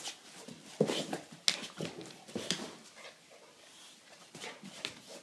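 American bulldog playing with a knotted rope tug toy: a string of short, irregular sounds from the dog and the toy, loudest about a half to one and a half seconds in, quieter for a second or so past the middle.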